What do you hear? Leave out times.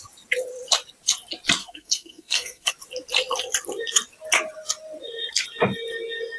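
Close-up, wet chewing and lip-smacking as a man eats fried rice and chicken leg curry with his fingers: many short moist clicks and smacks.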